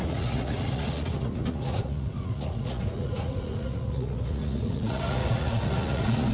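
Engine of a caged safari park vehicle running steadily with a low hum.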